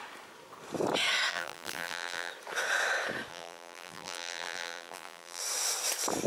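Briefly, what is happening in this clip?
A woman whispering in short breathy phrases, too quiet to make out words. A few sharp knocks come through it.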